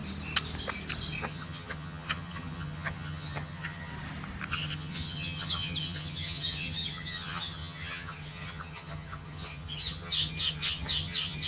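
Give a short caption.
Mouth clicks of someone chewing chicken, with birds chirping.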